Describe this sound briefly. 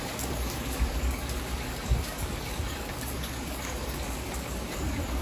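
Rain hitting a moving car's windshield and roof, heard from inside the cabin as an even hiss with scattered small ticks of drops, over a steady low rumble of tyres on the wet road.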